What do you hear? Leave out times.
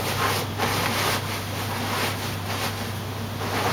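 Hotel bedding being handled: a duvet and sheets rustling as they are pulled off the beds and carried.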